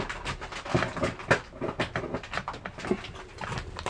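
Rustling, crinkling and clattering of plastic-packaged fishing lures as they are gathered up and handled: a quick, irregular run of small clicks and crackles.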